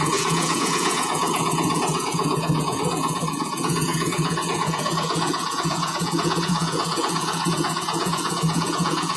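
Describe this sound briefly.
Diesel engine of road-construction machinery running steadily, a low even drone.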